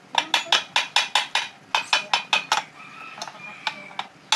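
Hammer striking a metal Vespa engine part in quick blows, about five a second, in three runs separated by short pauses, each blow ringing briefly.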